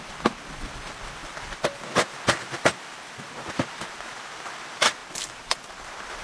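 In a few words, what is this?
camp furniture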